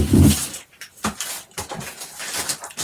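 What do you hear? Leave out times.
Rustling and rubbing handling noise as graded comic slabs and their packaging are moved about.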